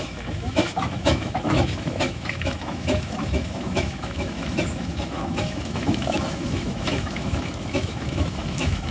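William Foster & Co steam traction engine moving slowly: a low rumble with a run of irregular chuffs and knocks from the engine and its running gear, and a brief hiss near the end.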